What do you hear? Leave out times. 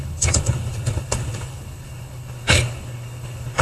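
Typing on a computer keyboard.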